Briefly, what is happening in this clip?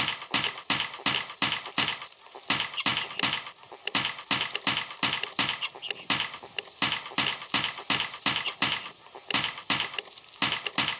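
Edited sound collage of short chopped loops.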